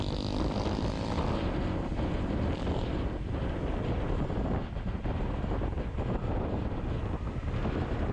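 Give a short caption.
Honda ADV160 scooter riding in traffic: a steady engine and road noise.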